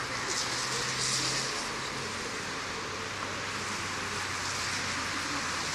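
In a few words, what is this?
traffic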